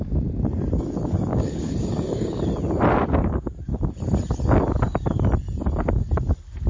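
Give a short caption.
Wind buffeting the microphone, with water slapping against a small boat's hull.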